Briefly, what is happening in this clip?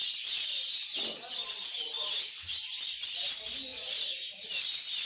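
Dense, unbroken chirping of many small caged birds, with people's voices murmuring underneath.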